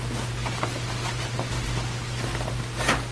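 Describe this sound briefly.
Fabric rustling and brushing as a sewn baby bonnet is handled and turned right side out.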